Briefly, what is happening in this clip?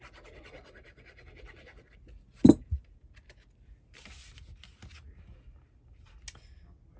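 Fine scratching and clicking of a fine-tip glue bottle being run over a square of patterned paper.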